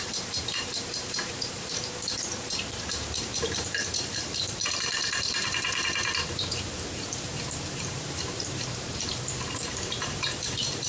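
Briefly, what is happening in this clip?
Raindrop ceramic pet drinking fountain running: water trickling and dripping into its bowl as a steady patter of small drips.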